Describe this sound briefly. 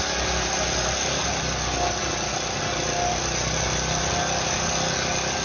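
Small ET1500L portable generator engine running steadily on LPG after being converted from petrol.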